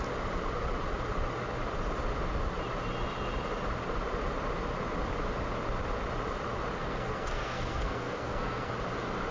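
Steady background noise with a low rumble, like traffic or a running fan, and a single light click about three-quarters of the way through.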